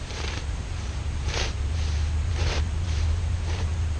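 Vintage lightning-pattern hay knife pushed down into a rotten round bale of hay: four short cutting strokes, about one a second.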